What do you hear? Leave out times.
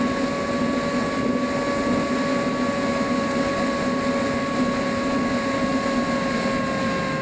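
Electric motor and propeller of an AtomRC Dolphin RC plane whining steadily in flight, recorded by the onboard camera with a rushing air noise underneath.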